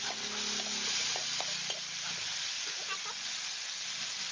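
Dried red chillies and chopped garlic sizzling in hot oil in a metal wok, with a dark sauce added, and a metal spatula stirring. Several sharp clicks of the spatula against the pan come in the first two seconds.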